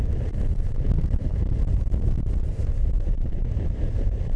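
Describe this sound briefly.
Heavy wind rush on the microphone at downhill speed over a steady rumble of skateboard wheels on asphalt, with a few short higher-pitched hisses along the way.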